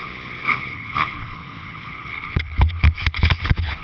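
Rapid, irregular knocks and bumps on a helmet-mounted camera from about two and a half seconds in, as the camera is handled, with faint steady background hiss before them.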